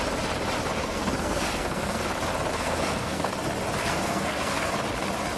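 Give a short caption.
Coast Guard Sikorsky MH-60T Jayhawk helicopter hovering close by: loud, steady rotor and turbine engine noise.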